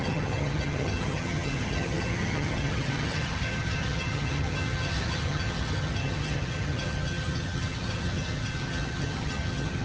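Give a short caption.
Freight train of covered hopper cars rolling slowly past: a continuous low rumble of steel wheels on rail, with faint steady high-pitched tones running through it.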